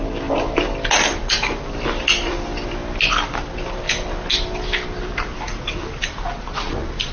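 Close-up chewing of crisp green mango: irregular wet crunches and clicks, a few of them sharp and loud.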